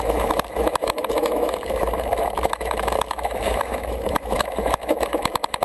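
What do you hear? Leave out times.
Single-speed 29er mountain bike rolling over a dirt singletrack, heard through a ride-along action camera: a steady rushing noise with a low rumble and constant small knocks and rattles as the bike bumps over the ground.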